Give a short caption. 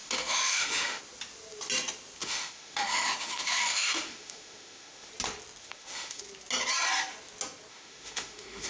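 A spatula scraping against a frying pan as a slice of bread is pushed around in the fat, in a string of irregular scrapes with short pauses between.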